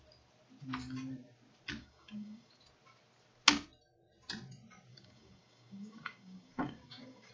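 Computer keyboard keystrokes: a handful of separate clicks at an uneven pace. The loudest keystroke comes about three and a half seconds in.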